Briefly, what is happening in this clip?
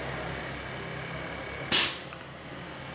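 Small air-conditioner compressor force-run by a Panasonic inverter outdoor-unit board, running with a low steady hum.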